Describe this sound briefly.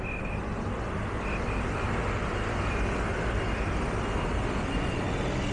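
Road traffic on a city street: a steady hum of passing cars.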